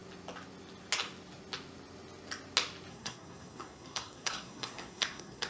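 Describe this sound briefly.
Screwdriver driving screws into an Orpat HHB-157E hand blender's plastic body.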